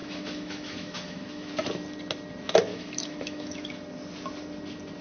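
Water dripping and small wet plastic clicks as the riser tube with its slotted distributor basket is drawn out of a water-filled DI resin tank, with a few sharper ticks near the middle.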